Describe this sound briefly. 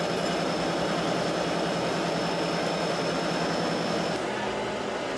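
Heavy truck diesel engine running steadily with a fast, even chugging.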